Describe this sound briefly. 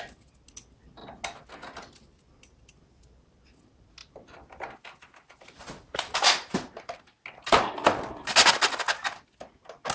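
Cordless drill-driver running in short bursts, driving the screws that hold the motor end housing of a DeWalt DW717 miter saw back together after its armature bearing is replaced, with thunks and clicks of parts being handled.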